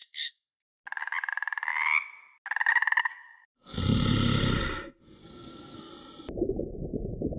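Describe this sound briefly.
A string of different animal calls one after another, opening with a short horse whinny and a few clicks. A long, steady pitched call follows.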